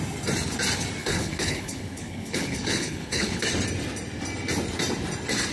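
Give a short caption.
Empty railway tank cars rolling past close by, their wheels clacking in quick runs of sharp clicks over a steady low rumble.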